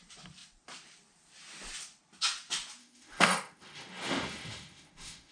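Workbench handling noises: scattered clicks, clatter and rustling as tools and parts are moved about, with one sharp knock about three seconds in.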